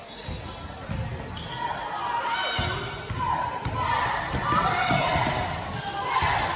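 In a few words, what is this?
basketball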